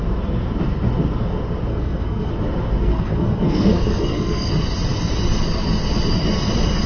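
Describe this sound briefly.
Cabin sound inside a KiHa E120 diesel railcar under way: steady engine and wheel-on-rail running noise.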